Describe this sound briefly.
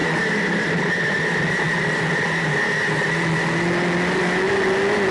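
Dirt modified race car's V8 engine at racing speed, heard from inside the cockpit.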